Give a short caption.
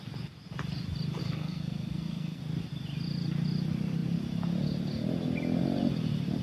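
Countryside ambience.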